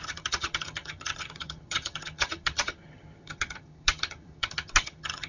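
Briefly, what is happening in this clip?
Typing on a computer keyboard: quick runs of keystrokes broken by short pauses.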